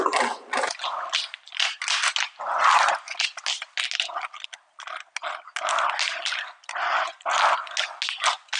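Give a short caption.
A squeegee pushing wet epoxy primer across broom-finished concrete: irregular wet crackling and clicking with scraping, heard from across the floor.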